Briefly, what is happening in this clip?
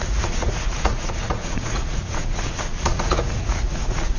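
Cloth rubbing across a whiteboard, wiping off marker writing in short, irregular strokes.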